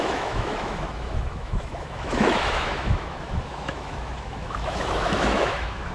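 Small waves washing onto a pebbly shore, swelling and easing every two to three seconds, with wind rumbling on the microphone.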